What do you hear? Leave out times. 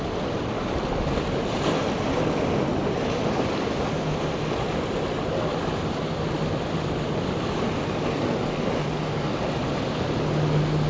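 Rushing surf and spray with wind on the microphone, over the steady drone of boat engines.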